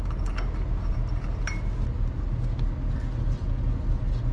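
A steady low machine hum, with a few light metallic clinks of a wrench working on the bolts of an old propeller-shaft stuffing box; the clearest clink, a short ringing one, comes just under two seconds in.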